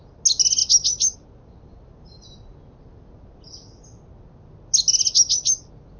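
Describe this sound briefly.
Songbirds singing: short, high chirping phrases that come and go with pauses between them.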